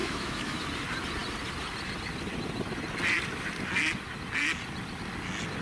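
Three loud duck quacks in quick succession, a little over half a second apart, about three seconds in, over a steady low hiss.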